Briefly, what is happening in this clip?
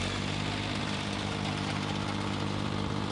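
Riding lawn mower engine running steadily close by.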